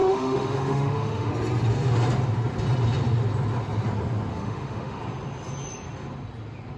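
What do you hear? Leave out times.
Hiroden 700-series electric streetcar passing close by.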